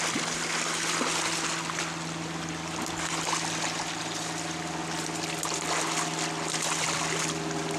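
Creek water rushing, with a steady low hum underneath and a few short clicks and splashes as a hooked trout thrashes at the surface near the bank.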